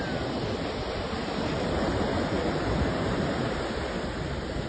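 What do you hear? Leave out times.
Ocean surf washing onto a sandy beach, a steady rush that swells and ebbs, with some wind on the microphone.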